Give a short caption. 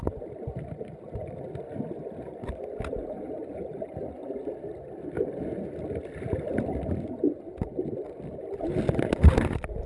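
River current heard underwater through a GoPro's waterproof housing on the riverbed: a steady, muffled gurgling churn with occasional sharp clicks.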